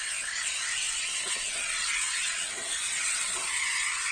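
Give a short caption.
Bissell SteamShot handheld steam cleaner blowing a jet of steam from its nozzle.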